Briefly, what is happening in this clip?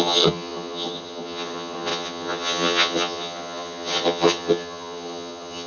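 Light handling noise: a few scattered small clicks and taps.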